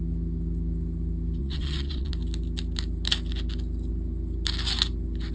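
Hands handling a beaded necklace on a cloth surface: a few short rustles, mostly about one and a half and four and a half seconds in, and scattered small clicks of glass seed beads and crystals, over a steady low hum.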